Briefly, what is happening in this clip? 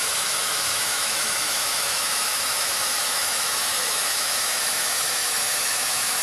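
Steam hissing loudly and steadily from beneath Southern Railway Q class 0-6-0 No. 30541 as it stands, billowing out around the wheels and frames.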